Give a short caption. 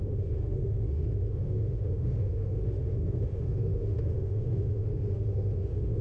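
Steady low rumble of road vibration and wind buffeting picked up by a camera mounted on a road bike's handlebars during a slow uphill climb.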